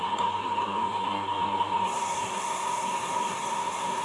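Small Clarke lathe taking a cut into a tube bender die with a radius form insert, the tool biting in as the cut starts and giving a loud, steady high-pitched squeal. About two seconds in, a higher hiss joins it.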